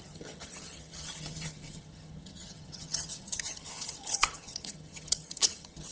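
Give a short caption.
Small scissors snipping through a paper-and-plastic delivery mailer: irregular short, sharp snips, with the rustle of the packaging being handled.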